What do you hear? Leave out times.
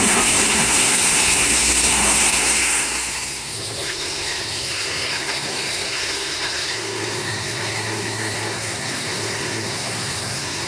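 Truck-mounted borewell drilling rig drilling, a loud, dense, steady mechanical noise.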